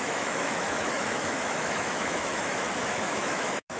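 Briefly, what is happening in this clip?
Flowing water rushing steadily, with an even, unbroken sound.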